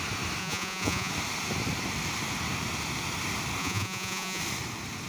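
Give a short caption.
Sea surf breaking and washing over shoreline rocks, with wind buffeting the microphone.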